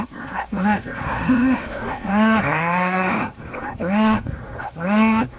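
Several Hereford-type beef cows mooing in quick succession, about seven short calls from more than one animal, some overlapping, with one longer moo near the middle.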